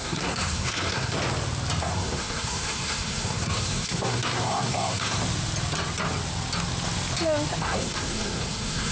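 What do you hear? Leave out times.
Pork, beef and whole shrimp sizzling on a charcoal grill grate, with metal tongs clicking against the grate and food as pieces are turned.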